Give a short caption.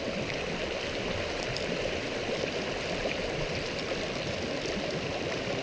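Small mountain stream running steadily over rocks, a shallow riffle.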